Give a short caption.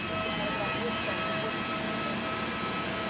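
Steady jet whine of a parked airliner on the apron: several high tones held over a low rumble.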